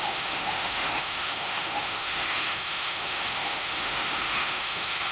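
Sauce sizzling steadily in hot oil in a karahi over a high flame while it is stirred.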